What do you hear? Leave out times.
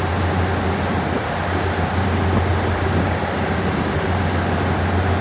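Steady low drone of an idling diesel train engine, a constant deep hum under an even mechanical noise.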